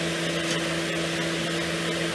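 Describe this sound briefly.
Hydraulic vibratory hammer running on a steel pile casing, fed by its diesel hydraulic power pack: a loud, steady mechanical hum.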